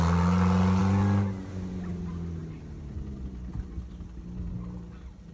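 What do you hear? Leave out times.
Car engine revving hard at a steady high note.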